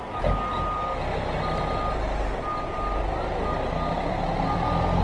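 Semi truck's backup alarm beeping about once a second over its diesel engine running, the engine growing louder near the end.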